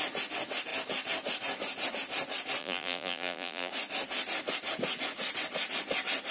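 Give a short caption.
Sandpaper rubbing over the wooden planked hull of a model ship in quick, even back-and-forth strokes.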